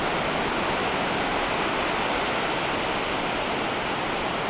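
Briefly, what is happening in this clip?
Ocean surf breaking and washing up a sandy beach, a steady rush of waves.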